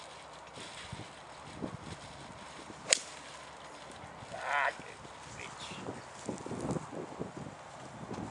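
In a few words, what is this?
golf club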